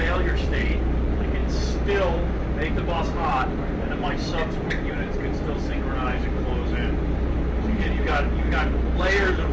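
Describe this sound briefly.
Steady low drone of paralleled generator sets running, under overlapping voices.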